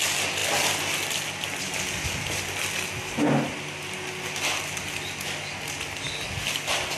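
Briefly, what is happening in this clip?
Handling of plastic bags and a knife while ripe kepok bananas are peeled by hand: scattered crinkles and scrapes.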